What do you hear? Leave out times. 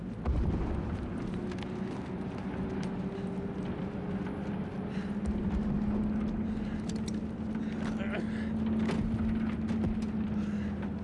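A truck engine running steadily, with a few loud bangs of gunfire over it.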